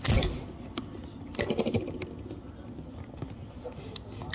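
Orange slime being handled close to the microphone: a loud thump just after the start, a quick cluster of sticky crackling clicks about one and a half seconds in, and a single sharp click near the end.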